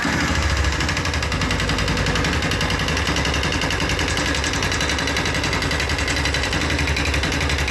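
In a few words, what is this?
motorcycle engine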